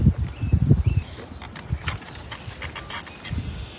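A horse flapping and smacking its loose lips: a run of low, rapid fluttering pulses that fades out about a second in. Fainter scattered clicks follow.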